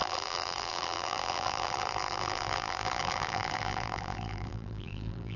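Worx WG305 14-inch 8-amp corded electric chainsaw running free in the air, not cutting, to show how much noise it makes. It starts suddenly at full speed, then fades and stops about four and a half seconds in.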